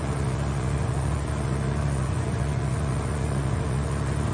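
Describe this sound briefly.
Hydraulic power unit of a scrap car-shell baler running steadily as its grab arm works, a constant low machine hum. Two brief metallic clanks stand out.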